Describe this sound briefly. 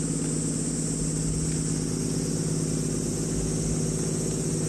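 Tugboat's diesel engine droning steadily as the boat passes.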